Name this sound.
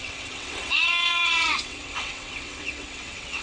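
farm animal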